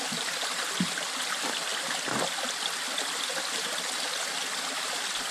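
Small stream running over its bed: a steady rush of flowing water with a few faint knocks. It cuts off suddenly near the end.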